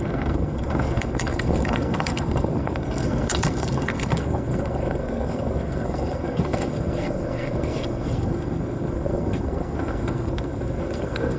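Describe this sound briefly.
Mitsubishi Pajero Mk2 running steadily on a rough dirt track, heard from inside the cab.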